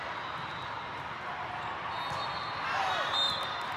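Echoing hall noise of an indoor volleyball tournament: crowd chatter, volleyballs being hit and bouncing on the courts, and shrill whistle-like tones in the second half, with a shout about three seconds in.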